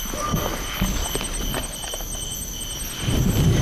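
Night insects chirping steadily in a fast high pulse. Rustling and soft knocks of gear being handled in a bag grow louder near the end.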